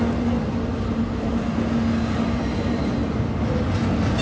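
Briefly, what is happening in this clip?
Double-stack intermodal freight train rolling past at close range, a steady rumble of wheels on rail.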